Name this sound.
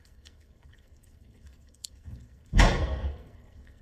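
rifle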